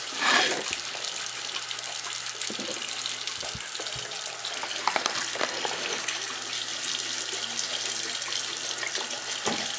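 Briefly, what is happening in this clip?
Bathroom sink faucet running in a steady stream.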